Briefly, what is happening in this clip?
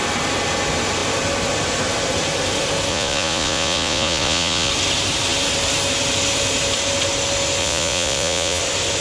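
Tractor-drawn Maschio Gaspardo power harrow and seed drill combination working through soil: a steady mechanical running noise with a constant hum held over it.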